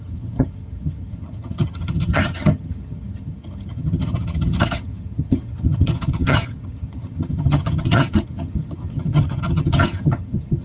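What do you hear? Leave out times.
Kitchen knife slicing a large zucchini into thick rounds on a wooden cutting board.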